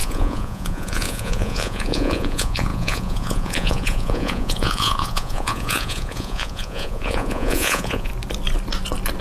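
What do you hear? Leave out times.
Cooked crab-claw shells cracking between the teeth, with chewing of the claw meat: many irregular sharp cracks and crunches, a few louder ones standing out.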